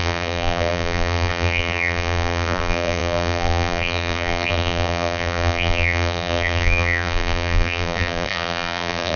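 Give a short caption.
Birds chirping and calling, many short falling chirps over lower curved calls.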